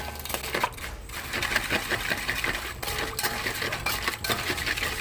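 Metal spoon stirring palm sugar and water in a metal wok, scraping and clinking against the pan in quick, irregular strokes as the sugar dissolves.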